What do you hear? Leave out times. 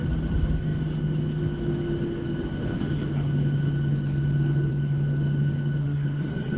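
Cabin noise of a Boeing 737-700 on the ground, its CFM56-7B engines running at low power with a steady high whine over a dense low rumble.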